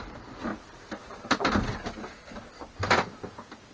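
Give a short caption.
Several knocks and bumps from a sailboat's wooden cabin door being handled and swung.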